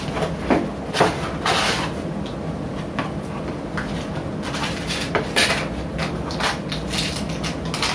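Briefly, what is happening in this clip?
Small cardboard boxes being slit open and unpacked by hand: a blade scraping along the box, cardboard flaps and packing rustling, and scattered light knocks on the tabletop.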